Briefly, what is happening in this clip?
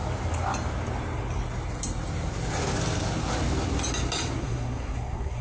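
Metal spoons and forks clinking and scraping against ceramic plates as two people eat rice.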